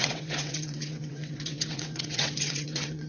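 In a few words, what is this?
plastic bag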